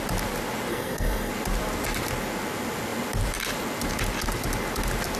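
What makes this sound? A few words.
computer keyboard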